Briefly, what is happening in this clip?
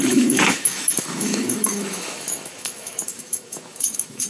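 Two dogs play-fighting.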